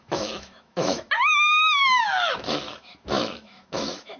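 A very high, squeaky character voice screaming in two long wails that each rise and then fall, with short sharp noises before and between them: the cries of a child character being punished with a belt.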